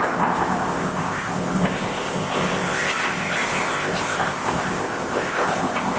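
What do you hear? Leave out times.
Ice hockey skates carving and scraping on the ice, with a steady low hum underneath and a few faint clicks.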